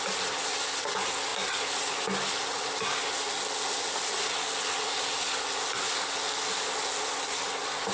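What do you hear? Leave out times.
Pumpkin and egg stir-frying in a nonstick frying pan: a steady sizzle with irregular scrapes and taps of a wooden spatula against the pan as the food is turned.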